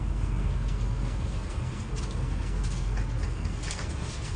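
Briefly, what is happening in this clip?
Running noise inside a Metronom double-deck regional train coach: a steady low rumble from the train moving along the track, swelling and easing slowly, with scattered faint clicks and rattles.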